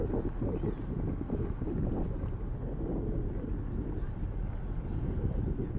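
Wind rushing and gusting unevenly over the microphone of a camera mounted on the roof of a moving vehicle, over the low rumble of the drive.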